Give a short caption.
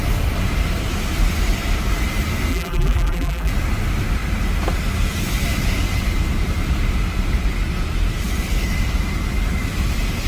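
Steady low rumble of a car moving slowly through traffic on wet, flooded roads, with an even hiss of tyres and water over it.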